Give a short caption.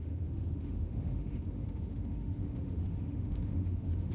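Airliner cabin noise on the take-off roll: the engines and the wheels on the runway make a loud, steady, low rumble.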